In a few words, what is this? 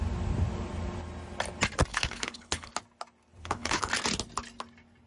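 plate breaking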